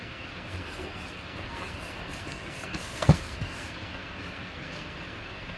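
A cardboard box set down on a tabletop mat with one dull thump about two and a half seconds in, then a softer knock. Faint handling ticks come before it, over low room hiss.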